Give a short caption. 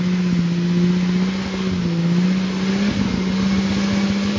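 A 4x4's engine running hard under load on a steep off-road climb.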